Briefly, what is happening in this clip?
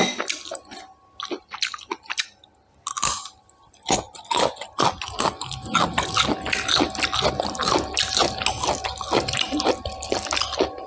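Close-miked chewing and wet mouth sounds of someone eating curry and rice by hand.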